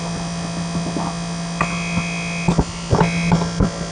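Computer keyboard and mouse clicks: a few short, sharp taps starting about two seconds in and coming closer together near the end, over a steady low electrical hum.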